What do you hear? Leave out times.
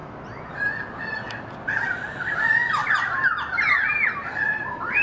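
A family of currawongs calling together.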